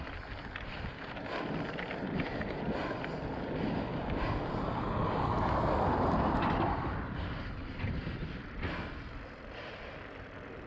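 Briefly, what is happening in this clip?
Wind rushing over the microphone.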